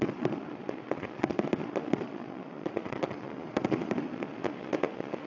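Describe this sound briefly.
Distant fireworks display: a continual run of bangs and crackling bursts over a steady low background noise.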